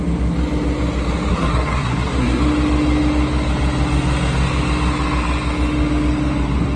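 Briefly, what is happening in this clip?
JCB 86C-1 midi excavator's diesel engine running under load, with the hydraulics whining on and off as the boom and arm are worked and the upper structure slews.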